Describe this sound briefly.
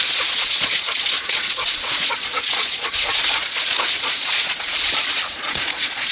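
Dry fallen leaves crunching and rustling under the feet of a person and a dog walking on a leash: a steady run of small crackles and rustles.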